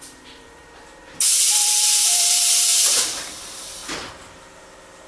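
Tobu 850-series electric train at a station stop just before departure: a loud burst of compressed-air hissing for about two seconds, then a thud about a second later, typical of the air-operated doors closing.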